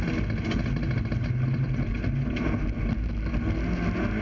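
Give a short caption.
Race car engine heard from inside the cabin, working hard, its revs climbing and dropping again and again as the car is driven flat out. Scattered knocks and clicks sound over the engine.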